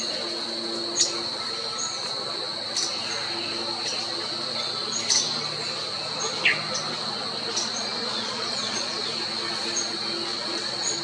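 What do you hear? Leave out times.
Insect drone, steady and high-pitched, with small high chirps repeating throughout.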